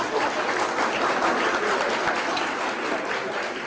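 Audience applauding: many hands clapping at once, slowly dying down toward the end.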